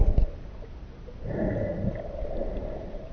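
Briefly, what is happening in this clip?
Water gurgling and sloshing around a GoPro camera as it dips from the river surface to underwater, heard muffled through the sealed waterproof housing, with a few sharp knocks against the case.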